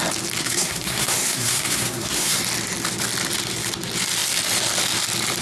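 Tissue and gift-wrapping paper rustling and crinkling as it is handled and unwrapped, faint, with a louder stretch about three and a half seconds in.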